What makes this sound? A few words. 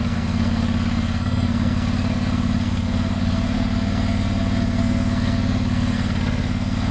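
ATV engine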